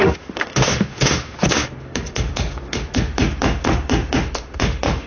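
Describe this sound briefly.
Carpentry work on a timber roof frame: a power tool runs in stretches, broken by many sharp knocks and clicks of wooden boards being handled and fastened, some in quick even runs.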